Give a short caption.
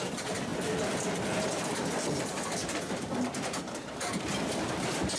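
An office rattling and creaking as the building shakes in a strong earthquake: a continuous clattering of shaken fittings and furniture, thick with small knocks and rattles.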